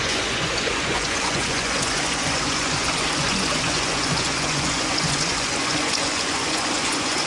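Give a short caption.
Steady running water, a continuous trickling rush, with a few faint clicks scattered through it.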